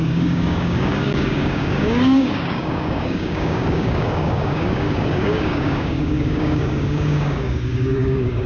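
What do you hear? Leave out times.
2016 Polaris RMK 800 snowmobile's two-stroke twin engine, fitted with a Bikeman aftermarket exhaust can, running under throttle while riding. The revs rise and fall over and over.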